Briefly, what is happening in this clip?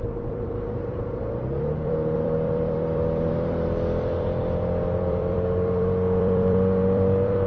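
School bus engine under hard acceleration after a transmission kickdown.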